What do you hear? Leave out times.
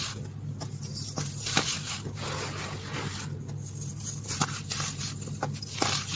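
Fingers crushing and crumbling soft blocks of baking soda over a bed of loose powder.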